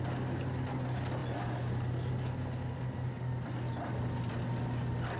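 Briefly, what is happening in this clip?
Excavator diesel engine running with a steady low drone while its NPK SV500 hydraulic crusher works reinforced concrete, with scattered cracks and the clatter of concrete pieces breaking and falling.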